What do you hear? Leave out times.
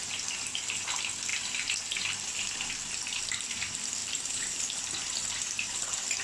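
A masala-coated pomfret (avoli) frying in a pan of hot oil: a steady sizzle with fine crackles and pops.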